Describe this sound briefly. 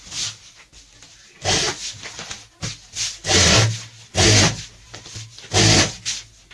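Crinkly rustling and rubbing of cotton fabric layered over a plastic woven-sack liner as it is pushed, smoothed and turned by hand, in irregular bursts.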